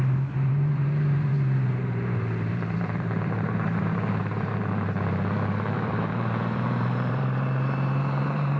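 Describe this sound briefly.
John Deere farm tractor's diesel engine pulling hard under full load against a weight-transfer sled.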